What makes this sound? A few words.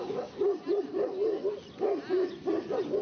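dog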